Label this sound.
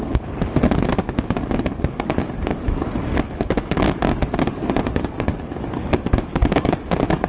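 fireworks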